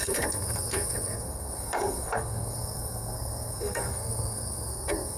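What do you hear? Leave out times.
Sharp metallic knocks and clicks from a C-frame ball joint press being worked on a pickup's front suspension while pressing out a ball joint. About eight come at irregular intervals.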